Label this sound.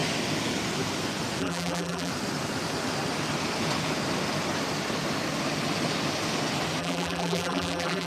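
ambient noise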